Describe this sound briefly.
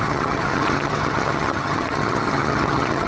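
Harley-Davidson Low Rider S's Twin Cam 110 V-twin running at a steady cruise, with a steady even rush of wind and road noise over it.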